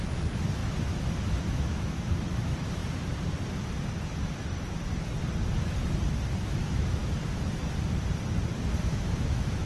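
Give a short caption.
Steady wind buffeting the camera microphone, mixed with ocean surf breaking on a rocky shore: a constant low rumble and hiss with no distinct events.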